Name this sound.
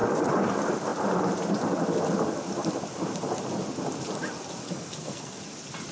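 thunder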